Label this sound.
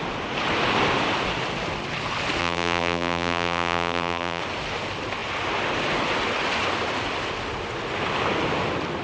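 sea waves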